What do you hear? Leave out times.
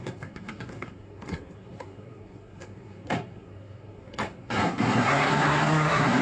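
A few light clicks and knocks.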